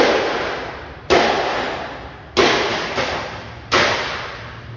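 Breakable objects being smashed down hard, four crashes about 1.3 seconds apart, each followed by a clatter of breaking pieces that dies away.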